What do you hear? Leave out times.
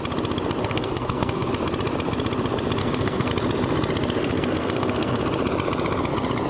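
Engine-driven rice thresher with a water-cooled engine running continuously as bundles of rice stalks are fed into its drum. The pitch wavers up and down as the machine takes the load.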